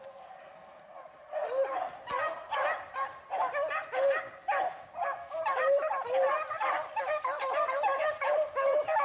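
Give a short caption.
A pack of beagles baying on a rabbit's scent trail.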